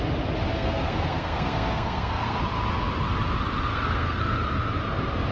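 Processed wind recording forming a steady, dense rush of noise, with a faint whistling tone that rises a little around the middle and then sinks back.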